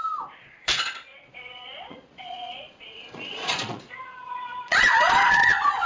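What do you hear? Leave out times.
Several women's excited voices and laughter around a phone on speakerphone.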